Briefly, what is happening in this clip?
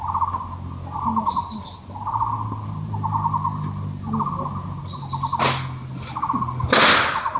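Sharp cracks and thuds at irregular intervals from an honor guard's ceremonial drill: rifles and boot heels striking.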